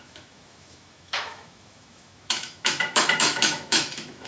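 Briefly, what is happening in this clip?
A few faint clicks.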